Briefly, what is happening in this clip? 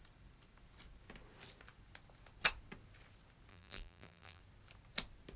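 Hands squishing and kneading clear slime mixed with crushed eyeshadow: sparse sticky pops and clicks.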